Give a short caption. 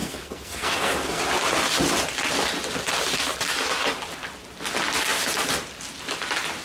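Padded paper mailers rustling and crinkling as they are grabbed and handled, with sharp crackles and taps.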